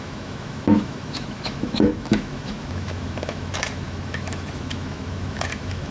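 Small hard clicks and snaps of a screwdriver prying the small side panel off a Canon T2i DSLR body. Two sharp snaps come about a half and one and a half seconds in, then lighter ticks and taps.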